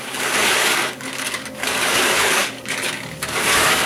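Tupperware Power Chef pull-cord chopper pulled three times, each pull a loud burst of about a second as its three sharp blades spin through the peanuts, chopping them down toward peanut butter.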